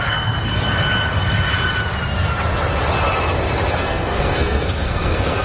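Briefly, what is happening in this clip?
Boeing 757 jet airliner's engines on landing approach: a steady jet noise over a low rumble.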